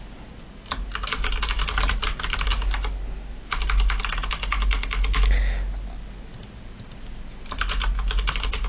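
Typing on a computer keyboard: a few scattered keystrokes, then three fast runs of keystrokes, each about two seconds long, with short pauses between.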